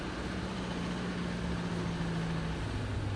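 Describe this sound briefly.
Mercedes-Benz Unimog UHE 5023's 5.1-litre four-cylinder diesel engine running steadily as the truck drives along a paved road.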